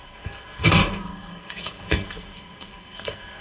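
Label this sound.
paper punch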